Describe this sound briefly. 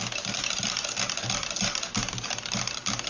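Wire whisk beating a thick cream cheese and yogurt mixture in a glass bowl: a fast run of clicks and scraping as the wires strike the glass.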